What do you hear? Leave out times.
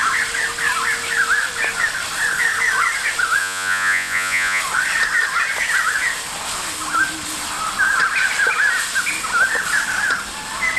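Many birds chirping and chattering without pause.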